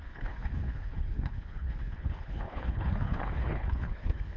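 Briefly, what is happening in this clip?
Mountain bike rolling fast down a dirt and stony singletrack: a steady low rumble of tyres and wind buffeting the camera microphone, rising and falling with speed.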